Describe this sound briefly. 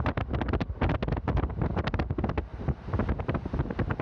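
Wind buffeting the microphone through the open window of a moving Kintetsu express train, in irregular gusts, with the train's running noise underneath.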